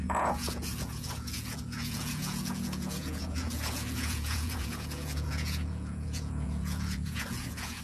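Spatula stirring dry flour and liquid in a stainless steel bowl, a continuous scratchy scraping against the metal. It starts with a knock about half a second in.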